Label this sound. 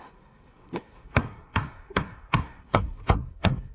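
hammer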